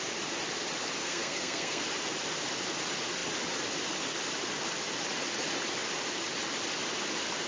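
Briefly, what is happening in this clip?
Small, fast-flowing stream rushing in shallow riffles: a steady rush of water.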